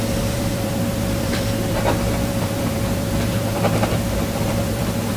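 Steady low background hum with a faint steady higher tone, broken only by a few faint light clicks, about one and a half and three and a half seconds in.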